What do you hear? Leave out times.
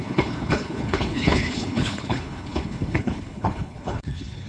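San Jose Railroads #124 electric streetcar running on street track.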